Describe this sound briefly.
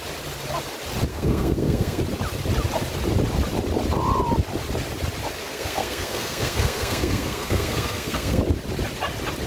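A broom sweeping a chicken-coop floor in repeated scraping strokes, with wind buffeting the microphone.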